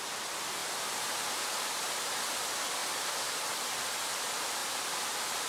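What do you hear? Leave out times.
Waterfall pouring over rock ledges into a rocky creek.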